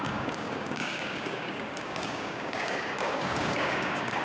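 Futsal game in play: taps and thuds of the ball being kicked and of players' feet on the court, over a steady haze of hall noise, with a sharp knock about a second in.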